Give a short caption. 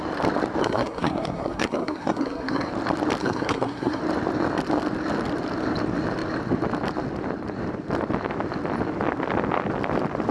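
Wind rushing over a bike-mounted camera's microphone as a bicycle rolls along a city street, with steady tyre and road noise. Frequent small clicks and knocks come as the bike rattles over cracked pavement.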